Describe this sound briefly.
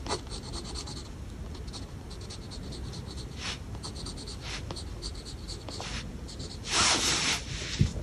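Graphite pencil scratching faintly on sketchbook paper in short, irregular shading strokes.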